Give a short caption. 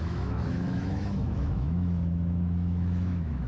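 Demolition derby cars' engines revving hard, rising and falling in pitch again and again, with stretches held at high revs.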